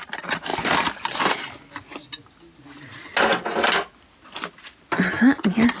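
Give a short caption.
Small plastic dollhouse furniture pieces being handled and set down on a plastic dollhouse floor: a few sharp plastic clacks and taps.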